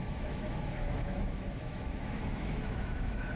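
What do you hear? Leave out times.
Toronto subway train running past the station platform, heard from inside the car: a steady low rumble of wheels and motors with a faint thin whine that comes and goes.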